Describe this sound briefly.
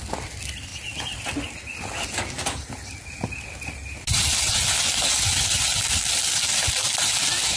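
Sausages and sliced onions sizzling in a frying pan on a campfire grill.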